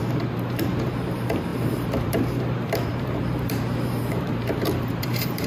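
Light, scattered clicks of pliers turning the brake-cable adjuster at an ATV's handlebar lever, tightening the front drum-brake cable, over a steady low hum.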